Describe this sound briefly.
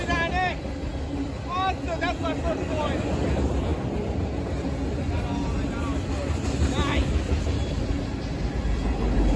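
Freight cars of a long Union Pacific train rolling past close by: a steady rumble of steel wheels on rail, with short high squeals from the wheels now and then.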